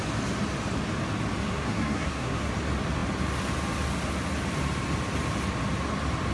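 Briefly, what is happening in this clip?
Textile-recycling workshop machinery running steadily: a continuous mechanical drone with a rumble underneath and a thin, steady high whine on top.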